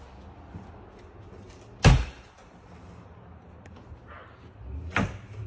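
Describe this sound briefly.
Doors being handled.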